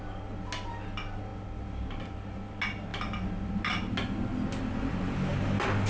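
Light clicks and scrapes of a kitchen knife against a small ceramic plate while a boiled potato is peeled by hand, then a louder clatter of cutlery and crockery about six seconds in as the knife is put down.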